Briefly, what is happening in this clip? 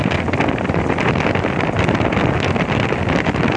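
Steady rushing noise of wind buffeting the microphone.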